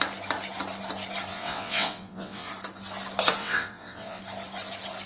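A hand mixing thin pancake batter in an aluminium bowl: irregular wet rubbing and squishing with small clicks and scrapes against the bowl, a couple of them louder about two and three and a half seconds in.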